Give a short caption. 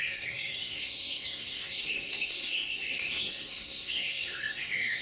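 Chorus of many small songbirds chirping and singing at once, with quick high notes and short trills overlapping throughout.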